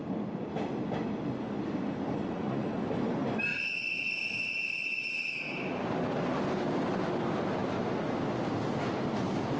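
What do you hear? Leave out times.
Container freight train running through the station at speed.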